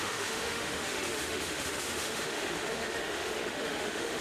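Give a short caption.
Freight train's covered hoppers and tank cars rolling past close by: a steady rumble of steel wheels on rail with clickety-clack over the rail joints.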